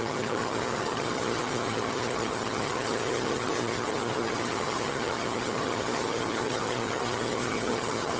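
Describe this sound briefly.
Steady hum of a running machine, with a low drone that does not change.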